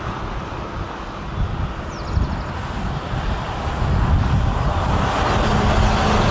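Highway traffic, cars and trucks running past in a steady rush of noise. It grows louder about four seconds in, and a steady engine drone comes in near the end.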